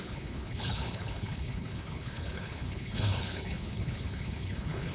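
Pool water lapping and trickling around a man sitting chin-deep in it, with two soft swishes, about a second in and about three seconds in.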